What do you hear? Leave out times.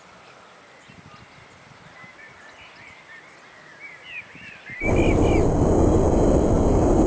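Birds chirping over quiet outdoor ambience, with a few soft thuds of feet landing on stone blocks.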